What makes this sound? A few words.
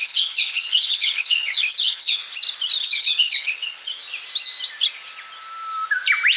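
animal chirping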